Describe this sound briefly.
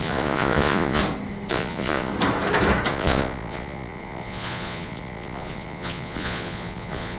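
Kitchen handling sounds at a refrigerator: a dish and the fridge door being moved, with rustles and small knocks.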